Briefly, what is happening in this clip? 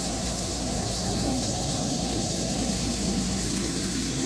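A small engine running steadily at a constant speed, an even hum that does not rise or fall.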